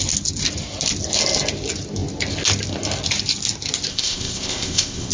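Dry, brittle okra pods being handled and split apart by hand: a scatter of short, sharp crackles and snaps, one louder crack about halfway through.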